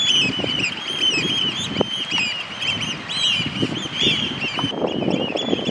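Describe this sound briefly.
A flock of Eurasian oystercatchers calling in flight.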